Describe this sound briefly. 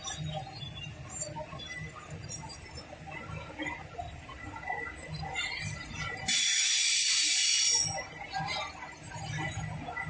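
Loaded eucalyptus log wagons of a freight train rolling past: a steady low rumble of steel wheels on the rails, with faint wheel squeals.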